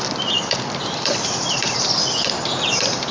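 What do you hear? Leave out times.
A small bird attacking its own reflection in a car's side mirror.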